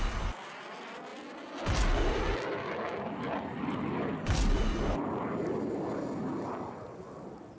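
Deep cinematic boom hits, one about one and a half seconds in and another about four seconds in, each trailing into a long rumble that fades away near the end.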